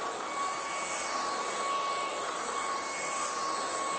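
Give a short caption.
MOOSOO K17 cordless stick vacuum with its powered roller head running over a carpet rug.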